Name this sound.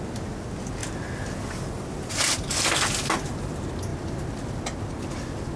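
footsteps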